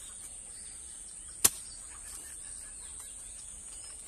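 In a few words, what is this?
rooster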